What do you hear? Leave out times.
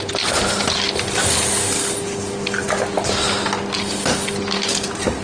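Hands turning and rubbing a dry mix of dried fruit, shredded suet and breadcrumbs in a stainless steel bowl: a continuous rustle with many scattered soft clicks. A steady electrical hum runs underneath.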